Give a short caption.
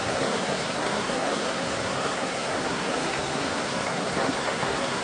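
Stream water flowing, a steady even rush with no breaks.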